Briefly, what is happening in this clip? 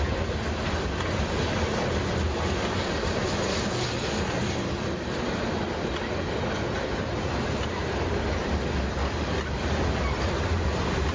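Freight train of CN covered hopper cars rolling past at a steady pace: a continuous low rumble of steel wheels on the rails.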